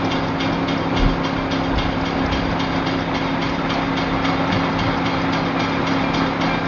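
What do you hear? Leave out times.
Chesapeake and Ohio 2765, a 2-8-4 Berkshire steam locomotive, approaching under steam.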